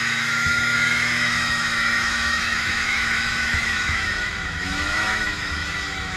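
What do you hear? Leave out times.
Ski-Doo Tundra snowmobile riding through snow.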